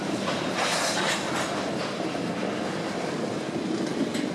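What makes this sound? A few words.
freight train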